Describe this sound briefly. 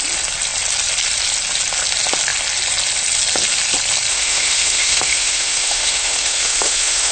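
Food and sliced shallots sizzling in hot oil in a black iron wok, a steady frying hiss with scattered clicks and scrapes as a perforated metal skimmer stirs them against the pan.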